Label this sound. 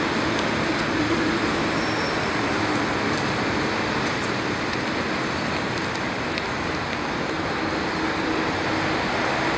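traffic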